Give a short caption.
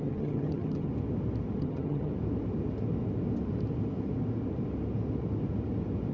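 Airliner cabin noise in flight: a steady, low roar with no change.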